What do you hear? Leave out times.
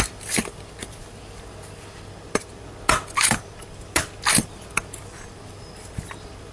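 Large knife chopping into the husk of a green coconut.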